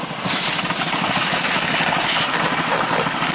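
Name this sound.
engine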